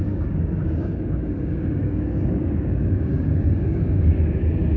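Madrid Metro train heard from inside the carriage as it pulls out of the station into the tunnel: a steady low rumble of wheels and running gear, growing a little louder as it picks up speed.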